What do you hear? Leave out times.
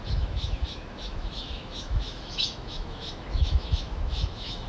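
A chorus of small birds chirping.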